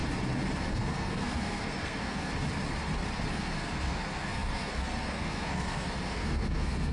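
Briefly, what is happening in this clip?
Steady rain falling through a thunderstorm.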